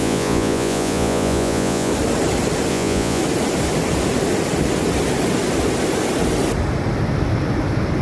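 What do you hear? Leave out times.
Muddy floodwater rushing past in a fast current: a steady, loud rushing noise.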